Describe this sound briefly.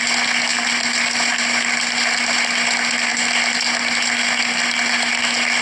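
Audience applauding continuously over a low steady hum.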